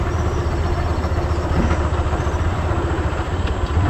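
Motorcycle engine running steadily while riding a rough dirt road, with a constant rush of wind and tyre noise over it.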